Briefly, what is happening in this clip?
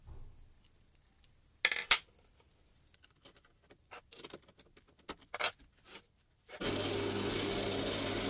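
Small metal parts clicking and tapping as an aluminium piece and a 6 mm steel shaft are handled.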